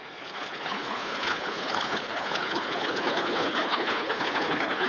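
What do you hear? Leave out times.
Ore grinding mill (ball mill) running.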